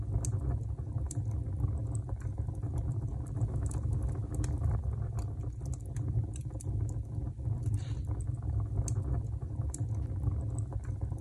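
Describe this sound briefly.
A steady low rumble with scattered faint small clicks and ticks.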